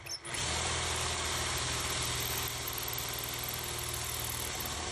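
Power drill with a TCT bit boring into an Ultion 3* euro lock cylinder. It starts about half a second in and runs steadily until it stops just before the end. The bit is meeting resistance at the cylinder's first set of hardened anti-drill pins.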